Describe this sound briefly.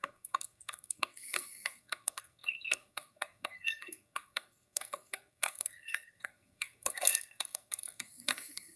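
Rapid, irregular sharp clicks and taps.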